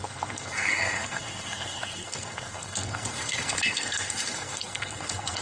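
Spiced fish-kofta gravy boiling in a kadai: a steady hiss with small bubbles popping and crackling, the pops getting thicker after a couple of seconds. A brief high tone sounds about half a second in.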